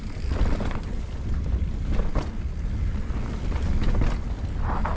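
Wind noise buffeting an action camera's microphone as mountain bikes ride down a rough dirt trail, with scattered knocks and rattles from the bikes bouncing over the ground.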